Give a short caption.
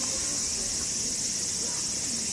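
Steady high-pitched drone of insects singing, with faint voices murmuring underneath.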